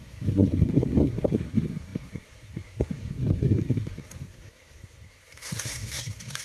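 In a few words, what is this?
wind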